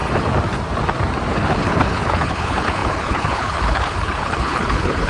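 Steady noise of a moving vehicle on the road, with wind on the microphone.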